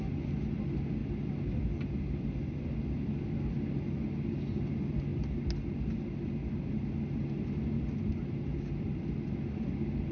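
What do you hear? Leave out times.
Steady cabin noise of a jet airliner taxiing, its engines near idle.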